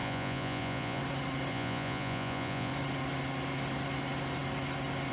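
Car engine running steadily, a constant even hum with no change in pitch or loudness.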